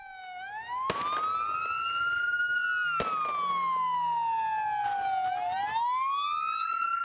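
Police vehicle siren sounding a slow wail: a single tone rising, falling and rising again over several seconds. Three brief sharp clicks cut across it.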